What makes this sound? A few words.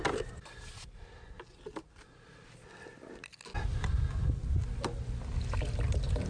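pouring liquid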